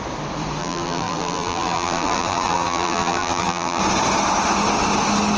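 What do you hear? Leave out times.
A public-transport vehicle picking up speed, its running noise growing steadily louder, with a hum that rises in pitch as it accelerates.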